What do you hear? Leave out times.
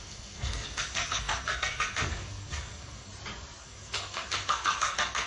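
Fork beating eggs in a bowl.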